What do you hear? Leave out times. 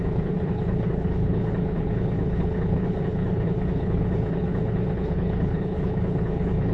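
Mercedes-Benz Citaro O530G articulated bus's diesel engine idling steadily, with a regular low pulse in its hum.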